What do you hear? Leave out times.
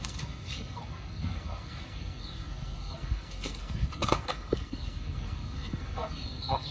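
Chickens clucking and birds chirping in bursts over a steady low background, with a few sharp knocks.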